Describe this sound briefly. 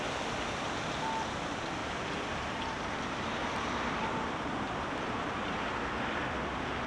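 City street traffic running steadily, mixed with wind noise.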